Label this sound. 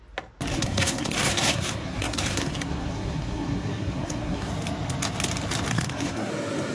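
water tap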